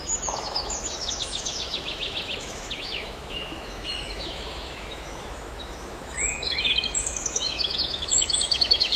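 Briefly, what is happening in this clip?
Songbirds singing faintly: two phrases of quick, high chirping notes.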